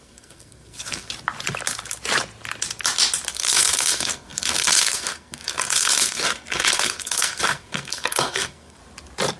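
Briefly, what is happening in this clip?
Thick glossy slime being stretched, folded and squeezed by hand, crackling with many small bubble pops.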